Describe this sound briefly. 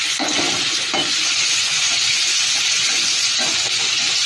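Stuffed whole bitter gourds sizzling steadily in hot oil in an aluminium kadai.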